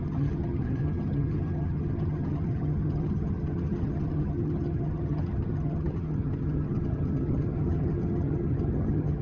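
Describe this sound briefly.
Steady engine and rolling noise heard inside the cabin of an Airbus A220-300, with its Pratt & Whitney PW1500G geared turbofans, during landing and rollout.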